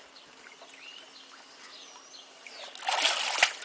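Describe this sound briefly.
Pool water sloshing and trickling as a fully clothed person wades to the edge.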